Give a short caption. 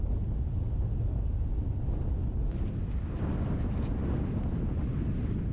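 Strong wind buffeting the microphone: a loud, steady rumble.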